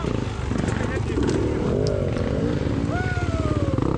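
Dirt bike engines running at low revs on a steep woodland trail, with indistinct voices over them and a falling tone near the end.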